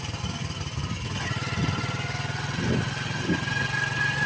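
A vehicle engine running steadily with a low, even hum while travelling over rough ground. There are a few knocks about two and a half seconds in, and it gets louder near the end.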